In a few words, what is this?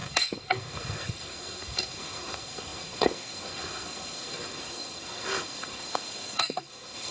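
axe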